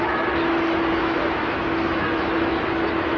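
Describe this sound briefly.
Airbus A380-841's four Rolls-Royce Trent 970 turbofans running on the runway, a steady jet noise with a steady hum through it.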